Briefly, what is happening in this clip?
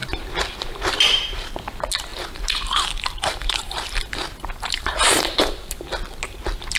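Close-miked eating: a person chewing and biting into food, with a run of soft crackly chewing noises and several louder crunchy bites scattered through.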